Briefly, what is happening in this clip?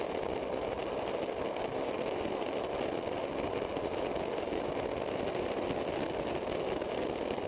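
Longboard wheels rolling fast down an asphalt street, heard close up from a camera mounted on the board: a loud, steady rushing noise that holds without a break.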